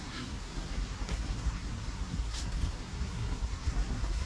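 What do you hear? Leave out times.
Wind rumbling on the microphone, with scattered light clicks of footsteps on a tarmac path.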